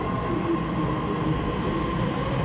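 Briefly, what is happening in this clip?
Taiwan Railway EMU3000 electric multiple unit pulling out of an underground station. Its traction motors whine in a tone that climbs steadily as the train gathers speed, over a growing rumble of wheels on rail.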